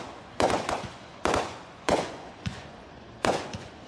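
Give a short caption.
Fireworks bursting.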